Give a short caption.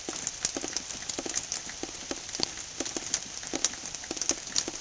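Rain falling on a wet surface and into standing water, a dense, irregular tapping of drops with a steady hiss underneath.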